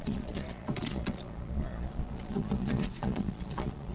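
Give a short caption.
Irregular knocks and rattles as a hand scoop net holding a freshly caught grey mullet is worked over a plastic fish crate and the fish is shaken out into it.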